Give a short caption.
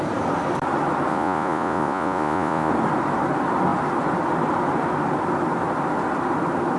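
Steady road and tyre noise inside the cabin of a Honda Freed+ Hybrid cruising at about 80 km/h.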